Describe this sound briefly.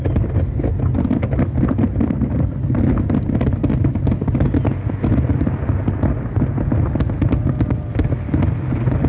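Fireworks display.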